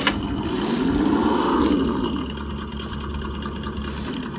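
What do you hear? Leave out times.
Scale RC crawler's electric motor and gears whining, the pitch rising and falling in short pushes as the throttle is worked over wooden planks.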